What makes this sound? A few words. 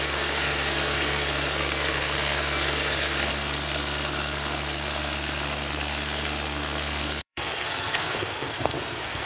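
fire truck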